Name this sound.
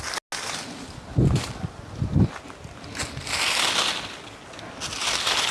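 rake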